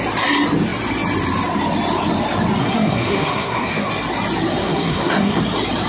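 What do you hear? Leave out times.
Tractor-driven grain thresher running steadily, its drive and auger churning along under the tractor's engine as dry crop stalks are fed into the hopper.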